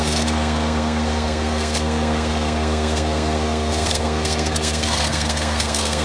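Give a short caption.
Trailer wood chipper's engine running steadily at high speed, its pitch sagging briefly a few times as limbs and brush are fed in and load it down, with scattered cracks and knocks from the material going through. The mini skid steer's engine runs alongside.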